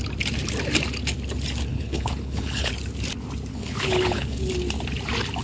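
Hands groping and splashing in shallow muddy water, with small irregular sloshes and drips as fish are felt for and pulled out, over a steady low rumble.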